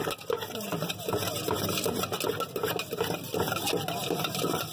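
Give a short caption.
Wedges of green guava being tossed and stirred with spice masala inside a metal tumbler, the pieces knocking and slapping against its sides in a quick, irregular clatter.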